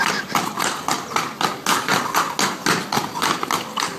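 Horse's hooves striking stone paving as it circles at a brisk gait, a steady clip-clop of about three to four hoofbeats a second.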